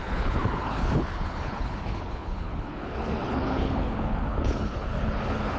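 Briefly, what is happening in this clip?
Mack semi trucks driving past with diesel engines running and tyre noise from the road, among other traffic.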